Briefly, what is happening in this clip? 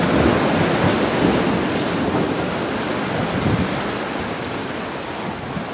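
Sea surf washing against a rocky shore, a steady rush that swells and eases, with some wind buffeting the microphone.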